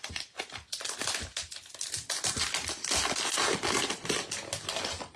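Foil wrapper of a Topps baseball card pack crinkling and tearing as it is ripped open by hand. The crackle is loudest about midway through and stops shortly before the end.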